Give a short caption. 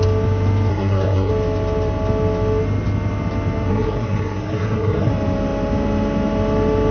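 Volvo EW160A wheeled excavator's diesel engine and hydraulics running steadily under work.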